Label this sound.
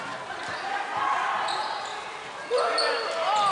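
basketball game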